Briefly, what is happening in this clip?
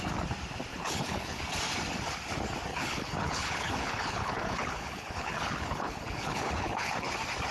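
Passenger train coaches rolling slowly over yard trackwork: steady running noise with irregular sharp clacks of the wheels over rail joints and points.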